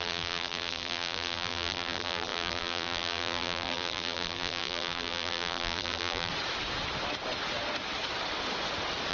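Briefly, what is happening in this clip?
Steady rushing of wind and water aboard a racing sailboat under way: an even hiss with no breaks or pitched sounds.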